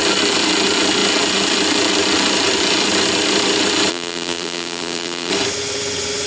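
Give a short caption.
Small pumps inside a Red Sea Reefbot alkalinity tester running steadily while it flushes its test chamber with RODI water during its cleaning cycle.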